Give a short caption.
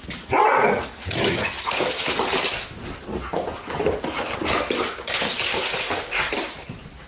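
Siberian husky barking and vocalizing.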